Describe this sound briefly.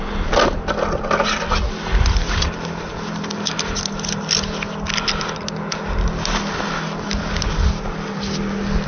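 Gloved hands handling a fibre drop cable and a metal wire-bail drop clamp: scattered clicks, ticks and scrapes of wire and metal parts, with a steady low hum underneath.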